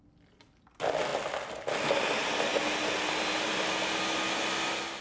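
Countertop blender running at full power, churning frozen raspberries, frozen banana, cereal, yogurt and milk into a smoothie. It starts about a second in, grows fuller a second later, runs steadily with a motor hum under the churning, and stops near the end.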